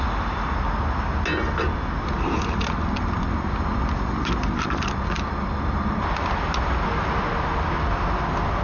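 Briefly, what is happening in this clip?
Steady low rumble of road traffic, with a few sharp clanks and clicks of a pan and pot being handled on a two-burner propane camp stove.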